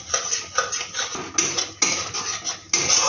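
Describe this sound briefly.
Metal spatula scraping and stirring a thick cashew, melon-seed and green-chilli masala paste around a metal kadai in repeated strokes, as the paste is sautéed down.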